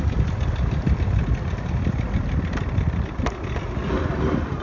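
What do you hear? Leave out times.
Motorboat engine running steadily under way.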